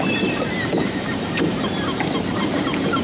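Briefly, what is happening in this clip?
Birds calling in short repeated notes over a steady wash of water and wind, with a few sharp knocks.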